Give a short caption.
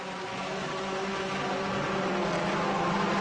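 Race car engine running at low revs in the pit lane, a steady hum with an even pitch, growing steadily louder throughout.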